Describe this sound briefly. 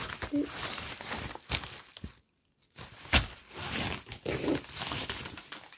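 Packaging being handled and torn open by hand: crinkling and tearing of wrapping.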